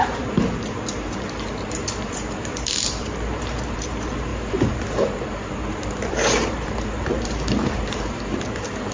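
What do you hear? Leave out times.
Cardboard shipping box being cut open with a small knife and unpacked by hand: scattered scrapes, taps and rustles of cardboard and packing tape.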